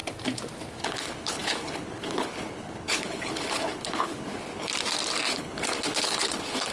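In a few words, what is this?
plastic bag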